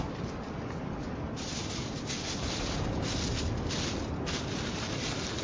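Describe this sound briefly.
Aluminium foil crinkling and rustling as potatoes are wrapped in it by hand, in irregular bursts.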